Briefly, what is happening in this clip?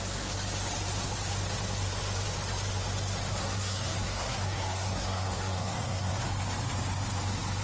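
An engine running steadily.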